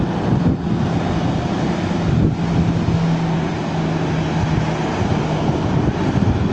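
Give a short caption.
Jet airliner engines running at an airport, a steady drone with a low hum through most of it, mixed with wind on the microphone.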